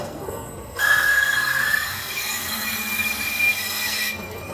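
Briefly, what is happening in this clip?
A metal part ground against a spinning abrasive wheel.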